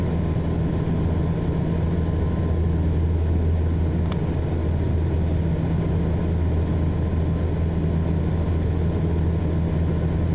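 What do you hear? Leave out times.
Cabin noise of a Saab 340 turboprop airliner in flight: a steady, deep propeller drone with a low hum and its overtone, over a layer of rushing air noise.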